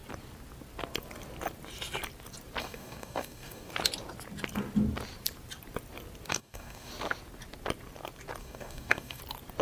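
Someone eating steamed mussels: scattered small clicks of the shells being handled, mixed with chewing.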